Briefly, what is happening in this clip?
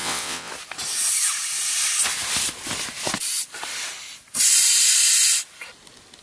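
Nylon fabric of an inflatable sleeping pad rustling and crinkling as it is handled and pressed.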